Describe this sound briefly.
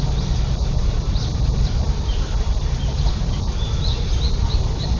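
Steady low outdoor background rumble.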